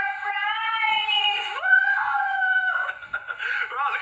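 A child's long, high-pitched held scream that jumps higher about two seconds in and breaks off near the three-second mark, followed by quieter voices.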